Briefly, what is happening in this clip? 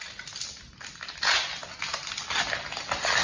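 Crinkling and tearing of a foil Pokémon trading-card pack wrapper as it is opened.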